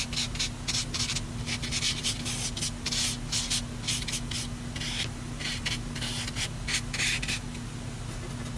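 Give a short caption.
Flat watercolour brush stroking and dabbing wet paint across paper, a quick run of short scratchy swishes over a steady low hum.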